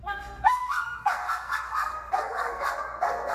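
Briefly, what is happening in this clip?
Protection-trained German Shepherd barking.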